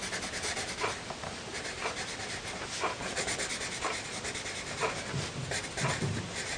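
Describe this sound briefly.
Tombow Mono 100 B-grade graphite pencil writing on a Rhodia graph-paper pad, faint and quiet. Short separate scratches and taps of printed letters give way, in the later part, to longer continuous strokes of cursive.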